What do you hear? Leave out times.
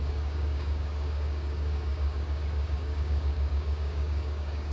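A steady low hum fills an empty room.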